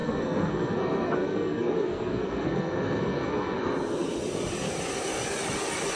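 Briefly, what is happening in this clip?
Hand-held electric hair dryer blowing steadily while drying a wet dog's coat.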